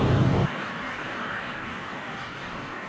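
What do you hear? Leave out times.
Low steady hum of a ski chairlift's drive station with a few held tones.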